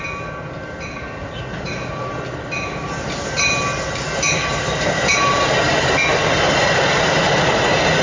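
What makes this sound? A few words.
commuter train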